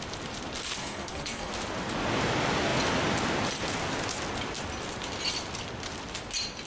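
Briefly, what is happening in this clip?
Metal chains swinging and jangling: a continuous metallic rattle broken by frequent sharp clinks of links knocking together.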